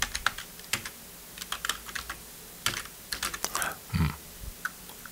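Typing on a computer keyboard: faint, irregular keystroke clicks, with one heavier low thump a little past three and a half seconds in.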